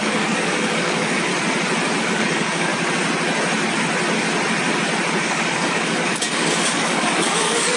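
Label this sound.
engine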